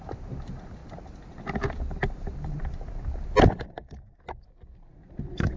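Underwater sound picked up by a diver's camera: a low watery rumble with scattered clicks and knocks from the diver moving and handling his gear. A sharp knock comes about three and a half seconds in, and the sound turns muffled for a moment afterwards.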